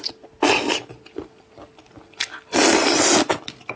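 Close-miked eating of spiced sheep's ear: loud, noisy slurping as the meat is drawn into the mouth, briefly at the start and under a second in, then a longer slurp about three seconds in, with faint chewing clicks between.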